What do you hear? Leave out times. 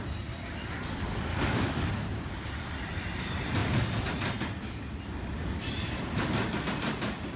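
Double-stack freight train's well cars rolling past at close range.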